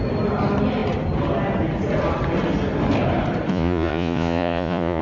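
Footsteps going down hard stairs, with indistinct voices in the background.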